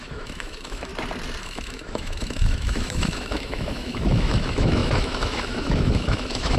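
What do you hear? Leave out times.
Mountain bike rolling down a steep dirt trail section.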